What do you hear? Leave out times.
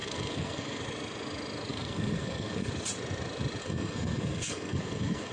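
Inverter refrigerator's hermetic compressor running steadily on the bench, driven by its repaired inverter board and working normally. A few sharp ticks sound at scattered moments.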